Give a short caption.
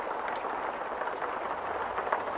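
Heavy rain pouring down on a paved street: a steady, even hiss with scattered ticks of individual drops.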